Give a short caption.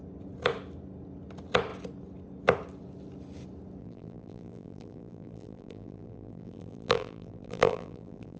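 Kitchen knife chopping celery on a thin plastic cutting mat over a wooden board.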